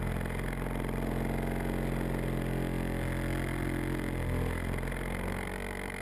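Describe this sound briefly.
Model aircraft's motor and propeller running, heard up close on the aircraft.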